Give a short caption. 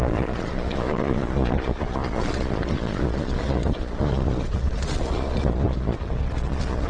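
Mountain bike descending a dirt singletrack: wind buffeting the rider's chest-mounted camera microphone over the rumble of tyres on dirt, with scattered sharp knocks from the bike.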